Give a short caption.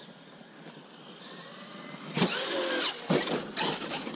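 Traxxas Maxx electric RC monster truck's brushless motor whining, rising and falling in pitch as it speeds up and slows.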